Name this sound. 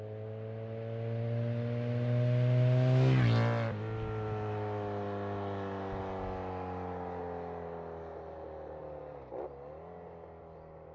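motorcycle exhaust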